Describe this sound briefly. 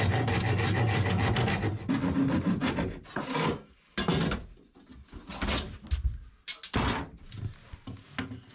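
Cordless drill drilling into wood.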